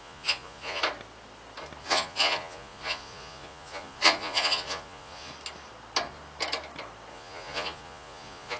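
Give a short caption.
An 18 mm wrench ticking and clinking against a hydraulic hose fitting as the fitting on top of the loader cylinder is unscrewed. The metal clicks come at irregular intervals, sometimes in quick clusters.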